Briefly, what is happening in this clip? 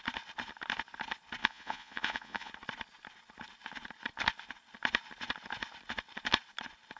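Brisk footsteps of a person following a tracking dog, with rustling and crinkling of clothing and the long line close to the microphone: a continuous run of short irregular clicks and scuffs.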